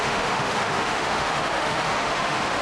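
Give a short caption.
Steady rushing of flowing creek water, an even hiss with no breaks.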